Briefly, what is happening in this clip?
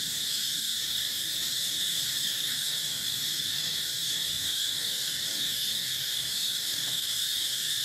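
Steady insect chorus: a constant high-pitched buzz that holds at one level without a break.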